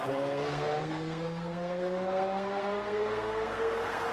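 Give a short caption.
Sports car engines accelerating hard one after another, over steady road noise.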